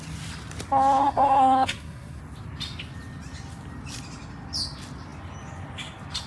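A hen clucking: two loud, drawn-out clucks with a wavering pitch about a second in, then a few short, soft clucks near the end.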